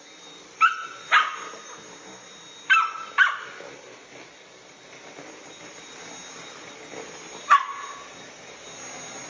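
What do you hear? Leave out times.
Samoyed puppy barking at a running Dyson cordless stick vacuum.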